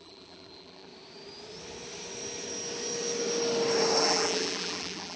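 Radio-controlled SAAB J32 Lansen model jet's engine on its takeoff roll: a whine that rises in pitch and grows louder as the model races past close by, peaking about four seconds in, then dropping slightly in pitch and fading as it moves away.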